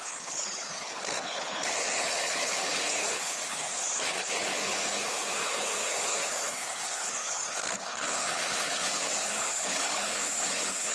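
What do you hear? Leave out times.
LIAZ trial truck's diesel engine working under load as the truck crawls over sandy ruts, its pitch rising and falling with the throttle, alongside a high whine that sweeps up and down. A few sharp knocks come through over the engine.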